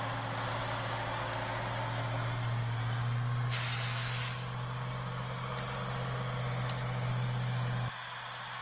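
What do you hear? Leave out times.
Tatra trial truck's diesel engine working hard over rough ground, settling into a steady drone.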